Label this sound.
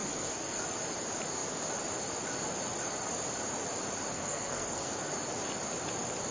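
insect chorus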